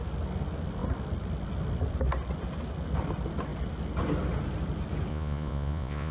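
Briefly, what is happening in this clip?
Hushed auditorium room tone.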